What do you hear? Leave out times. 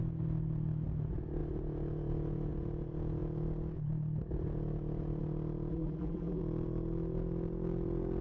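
CFMoto 400NK's parallel-twin engine under way at expressway speed.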